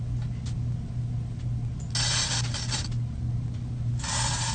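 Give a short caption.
A loud, steady low hum runs throughout.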